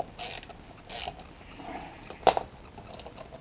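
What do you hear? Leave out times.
Screwdriver ratchet clicking in short spells with a T30 Torx bit, as the bolt holding the roller wheel on an auxiliary belt tensioner is undone, with metal knocks of tool and part.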